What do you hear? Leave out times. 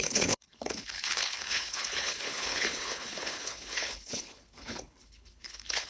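Dry reformed gym chalk crushed and crumbled by hand, a continuous crunching crackle.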